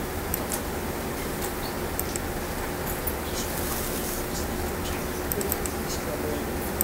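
Sparse, faint clicks of a laptop being worked over a steady low room hum, with a quick run of several clicks near the end.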